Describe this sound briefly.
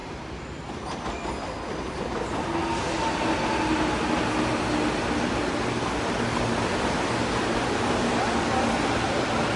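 CAF-built CPTM Série 8000 electric multiple unit entering a station and running past along the platform.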